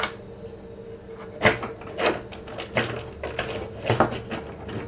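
3D-printed plastic parts being handled and set down on a cutting mat: a series of light clacks and knocks, over a faint steady hum.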